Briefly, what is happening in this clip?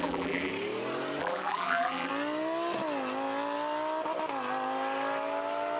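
A Lamborghini Huracán's V10 and a supercharged Shelby Super Snake truck launching from a standstill in a drag race.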